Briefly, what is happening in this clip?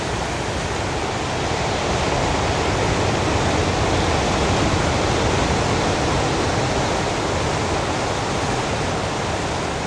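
Ocean surf breaking on a rocky shore: a steady rushing noise that does not let up.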